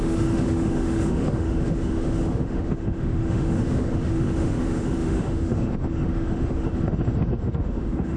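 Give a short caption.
30 hp outboard motor driving a small motorboat at speed, a steady drone that holds the same pitch throughout. It is mixed with rushing water from the hull and wake, and wind buffeting the microphone.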